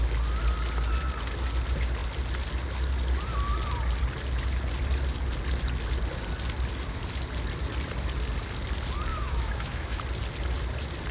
Young children like this small fountain. You can hear one protesting (briefly) as he is carried away from it. Once there were more elaborate toys - waterwheels, scopes etc - for playing with the water but they are no longer here. So they just climb on the low concrete and get thoroughly wet. There is a gurgling drain on one side.